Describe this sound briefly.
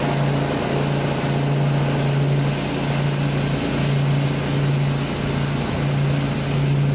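Ariens Zoom 42 zero-turn mower running with its blades engaged.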